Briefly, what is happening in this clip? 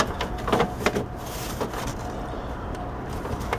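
Scattered plastic clicks and knocks from handling a television's plastic back housing while fitting a small push-reset circuit breaker into it, over a steady background noise.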